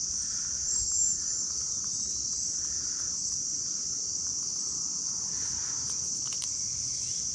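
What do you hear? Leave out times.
Steady, unbroken high-pitched drone of a summer insect chorus, over a low rumble.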